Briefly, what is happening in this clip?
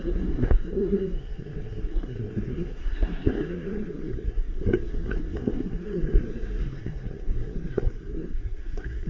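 Muffled underwater water noise picked up by a camera held just below the surface: a steady low rumble and sloshing with scattered small clicks.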